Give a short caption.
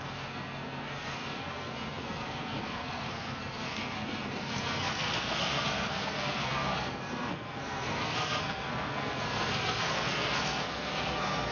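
Two diesel-electric freight locomotives, an F-unit in the lead and a road switcher behind it, approaching and passing with their engines running steadily. The sound grows gradually louder as they come close, and the freight cars roll along behind.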